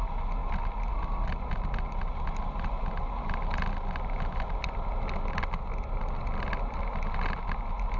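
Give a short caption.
Steady wind rush on the camera microphone of a bicycle descending fast downhill.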